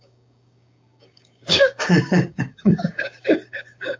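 A man laughing heartily: a quick run of loud 'ha' pulses that starts a little under two seconds in, after near silence. A faint steady low hum lies underneath.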